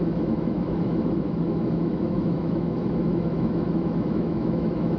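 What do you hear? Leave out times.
Jet airliner cabin noise while taxiing: a steady engine hum and drone.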